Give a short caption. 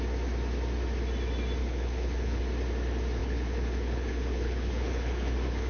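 Tractor-mounted borewell drilling rig running steadily while drilling a 6.5-inch bore, the tractor engine driving it with a deep, even hum under a constant mechanical noise.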